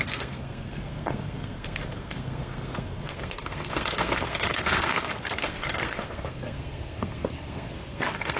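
Plastic food packaging crinkling as it is handled and pulled open, in two main bursts, the longer one about three and a half seconds in and another near the end, with scattered small clicks and taps.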